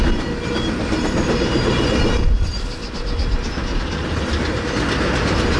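Intermodal freight train's flatcars loaded with truck trailers rolling past: a steady heavy rumble of steel wheels on the rails with a clickety-clack of wheels over the rail joints.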